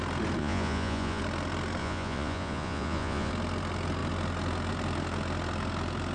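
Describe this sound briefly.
1982 John Deere 450C crawler dozer's 70 hp John Deere 300 series diesel engine running steadily as the dozer drives.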